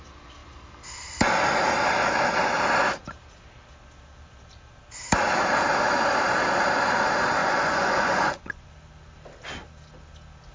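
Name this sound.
gas torch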